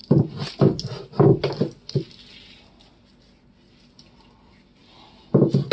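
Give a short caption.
Metal knocks and clinks.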